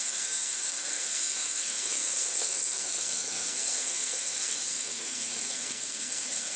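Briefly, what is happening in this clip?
1935 Hoover 825 upright vacuum cleaner starting up.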